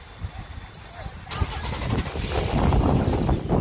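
A car engine running, growing louder from about one and a half seconds in, just after a short click.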